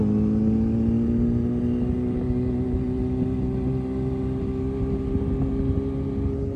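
Motorcycle engine running on the move, its pitch rising slowly and steadily as it gathers speed, then holding.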